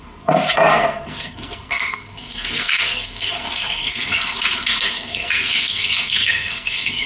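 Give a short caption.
Wet raw round scad (galunggong) being handled and packed into a plastic bag: irregular rustling of plastic and wet, splashy dripping sounds.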